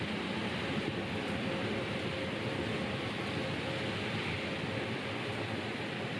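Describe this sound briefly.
Steady rain falling on a wooden balcony deck and glass railing panels.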